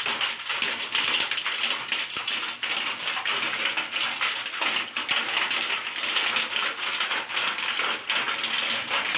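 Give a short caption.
Heavy hailstorm: hailstones and rain pelting the ground in a loud, steady, dense patter of many small impacts.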